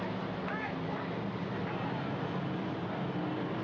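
Dirt modified race cars' V8 engines running steadily as the cars circle a dirt oval, with faint voices in the background.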